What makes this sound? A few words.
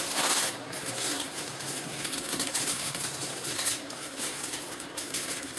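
aluminium foil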